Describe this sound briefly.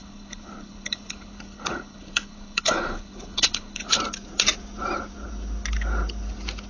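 Small steel lock parts of an antique percussion pocket pistol clicking, tapping and scraping together as the mainspring and its screw are fitted by hand and with a thin screwdriver. The clicks are irregular, with a few sharper ones among many light taps.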